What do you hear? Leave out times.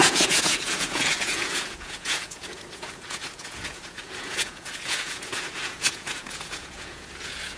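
Paper towel rubbing and rustling over the vinegar-soaked steel parts of an adjustable wrench as they are wiped down, with a few small clicks.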